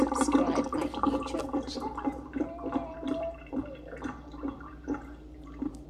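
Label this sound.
tap water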